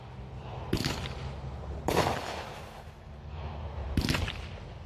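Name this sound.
fireworks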